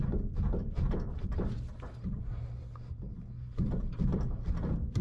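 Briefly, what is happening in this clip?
Cast wheel hub of a Sterling 10.25 full-floating rear axle being slid off its spindle by hand.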